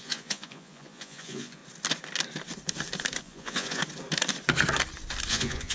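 Paper Lego instruction booklet handled by cotton-gloved hands and its page turned over, rustling and crinkling with scattered light clicks. A low rumble of handling joins in about four and a half seconds in.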